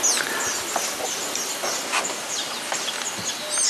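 Small birds chirping faintly in the open air, many short high notes sliding downward, over a steady outdoor hiss with a few soft clicks.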